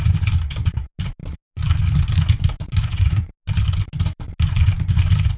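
Computer keyboard being typed on in quick runs of keystrokes, with a few brief pauses between runs as each line of code is entered.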